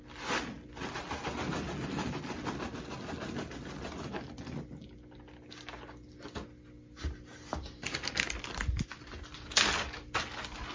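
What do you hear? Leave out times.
Popcorn bags crinkling as they are handled and shaken out, with loose popcorn pouring and pattering onto a cushioned couch seat, in irregular spells.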